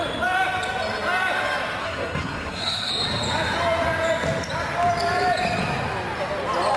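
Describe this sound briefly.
Basketball being played on a gym's hardwood floor: many short, rising-and-falling sneaker squeaks and the thud of the ball being dribbled, with spectators' voices, all echoing in the hall.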